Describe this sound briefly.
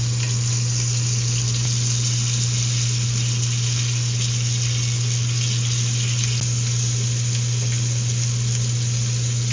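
Octopus sizzling as it fries in butter in a pan, with a few sharp clicks of metal tongs against the pan.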